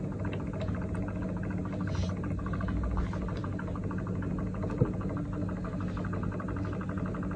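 Low, steady hum with one faint click about four and a half seconds in.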